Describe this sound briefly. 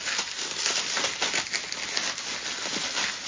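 Plastic bubble wrap crinkling and rustling as it is cut open with scissors and pulled apart by hand, in irregular spurts.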